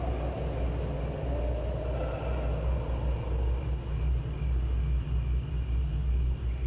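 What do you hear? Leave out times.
Night-woods ambience.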